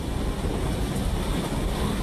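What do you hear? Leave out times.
Wengernalpbahn rack-railway train running along the track, a loud, steady rumble and rush of noise heard from the open window with the air rushing past.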